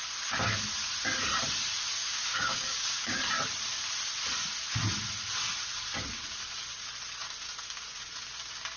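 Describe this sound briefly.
Fried rice sizzling in a hot wok.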